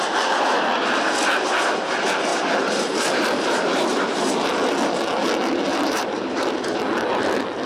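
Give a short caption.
Jet noise of Dassault Rafale M fighters, with their twin Snecma M88 turbofans, flying by.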